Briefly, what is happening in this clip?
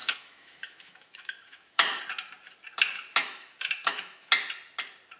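Socket ratchet clicking and steel tools clinking as a 14mm nut and bolt are backed off an engine mount.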